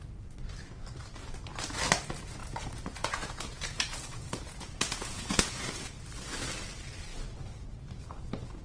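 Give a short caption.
Cardboard shipping box and a glossy retail box rubbing and scraping as the retail box is pulled out by hand, with rustling of the packaging in uneven bursts.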